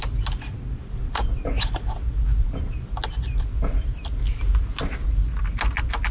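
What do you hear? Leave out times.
Small, sharp plastic clicks and taps from a pick tool and fingers working the twist-lock bulb sockets on a Toyota 4Runner's HVAC control panel.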